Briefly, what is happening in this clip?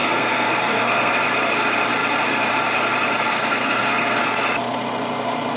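Drill press running steadily as its bit bores holes through a forged steel knife blank.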